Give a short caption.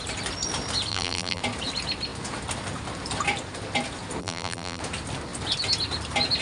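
Oil sizzling in a nonstick frying pan as minced garlic and a red chili fry, with many scattered sharp pops and crackles.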